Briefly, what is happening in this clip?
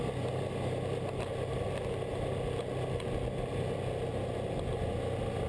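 Old motorcycle's engine running steadily while the bike rides along at a constant pace.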